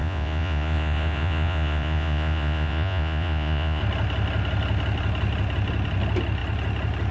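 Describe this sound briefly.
Farm tractor engine running steadily through its upright exhaust stack while pulling a John Deere 24T square baler through the hay.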